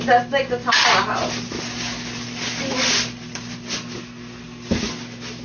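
Packing being pulled out of a toy box, foam inserts and plastic wrapping handled: a sharp clatter about a second in, a longer rustle around three seconds in, and a light knock about five seconds in.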